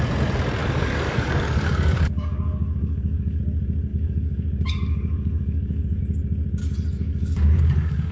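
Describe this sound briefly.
V8 Toyota LandCruiser's engine and exhaust running as it drives a 4WD track, a low rumble that swells and eases.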